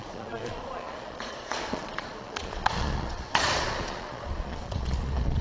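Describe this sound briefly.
Inline roller hockey heard from a helmet-mounted camera: the low rumble of skate wheels rolling on the rink floor, broken by many sharp clacks of sticks and the puck, with players shouting at times.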